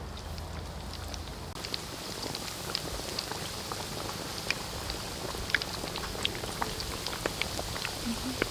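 Battered food deep-frying in a wok of hot oil: a steady sizzle with many scattered crackling pops, growing brighter about two seconds in.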